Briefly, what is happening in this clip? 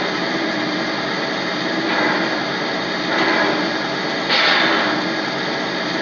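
O-gauge model train running on three-rail track.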